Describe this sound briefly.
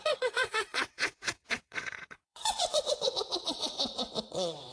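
High-pitched giggling laughter, "hehehehe", in three bouts of rapid pulses, each falling in pitch.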